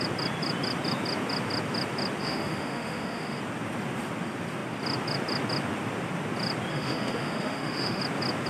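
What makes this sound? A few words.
insect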